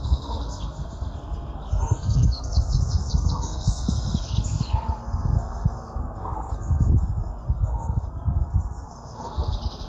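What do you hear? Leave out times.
Birds singing.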